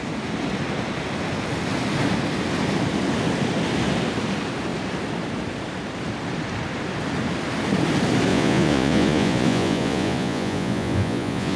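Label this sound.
sea waves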